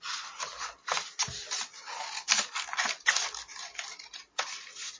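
Scissors snipping through paper in short, irregular cuts, with the sheet rustling as it is handled.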